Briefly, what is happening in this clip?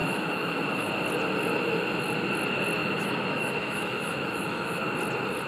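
F-15DJ Eagle's twin jet engines.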